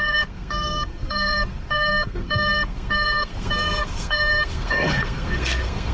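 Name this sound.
car warning chime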